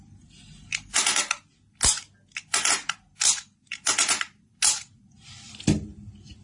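Bottle-shaped metal fidget toy's spring-loaded cap being pressed with the thumb, giving a run of sharp clicks, some single and some in quick bursts of three or four. Near the end comes a louder click with a knock as the fidget is set down on the table.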